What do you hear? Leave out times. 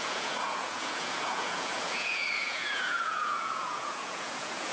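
Pole Star subway train standing at the platform with a steady air hiss.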